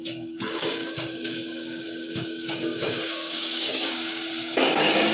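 Hot oil tempering of mustard seeds, garlic, curry leaves and cumin sizzling in a steel pot while the steel plate lid is handled and lifted off, with metal clinks and scrapes of plate on pot. The sizzle swells louder about halfway through once the pot is uncovered, with a sharp metal knock near the end and a low steady hum underneath.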